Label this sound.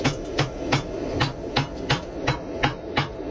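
hammer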